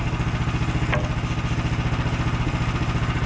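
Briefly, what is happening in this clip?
An engine running steadily at a low, even hum, with the sharp knocks of sawn boards and sticks being laid on a lumber stack a few times.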